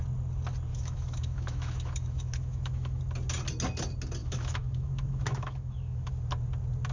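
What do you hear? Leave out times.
Pickup truck engine running steadily, with scattered clanks, rattles and scrapes of scrap items being moved and loaded.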